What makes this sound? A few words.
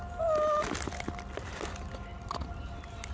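monkey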